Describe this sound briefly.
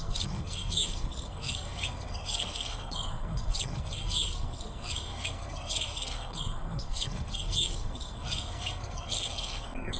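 Birds singing outdoors.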